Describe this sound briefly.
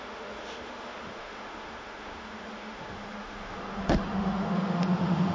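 A car driving past on the road, its engine hum and tyre noise building, peaking and fading away.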